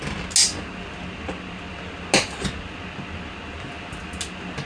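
Plastic wrapping on a baseball bat being picked at with fingers and a folding knife. There are two sharp clicks about two seconds apart, with fainter ticks between them.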